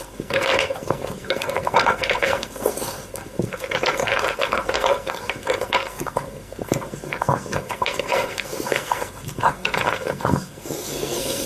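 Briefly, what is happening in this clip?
A dog eating dry kibble from an anti-gulp slow-feeder bowl: irregular crunching and clicking as it bites the food out from between the bowl's raised knobs, with the bowl knocking and scraping. The eating comes in louder bouts several times.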